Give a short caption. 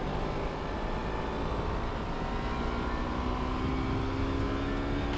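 Yamaha R25's parallel-twin engine running on its stock exhaust while riding.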